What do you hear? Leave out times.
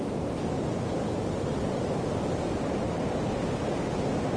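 Caribbean Sea surf breaking and washing up on a beach, heard as a steady rush of noise, swelling slightly a few times.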